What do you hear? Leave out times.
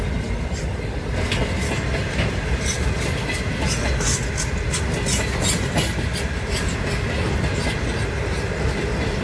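A train passing close by at speed, with a steady rumble of wheels on rail and clickety-clack over the rail joints.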